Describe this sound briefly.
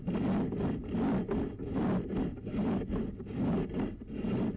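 Sewer inspection camera head and push cable scraping and rumbling along the inside of a sewer pipe as they are pushed down the line, in a quick, uneven pulsing rhythm.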